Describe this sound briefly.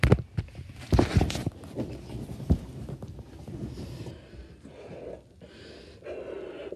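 Knocks and rustles of handling.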